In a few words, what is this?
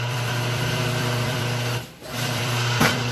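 tire changer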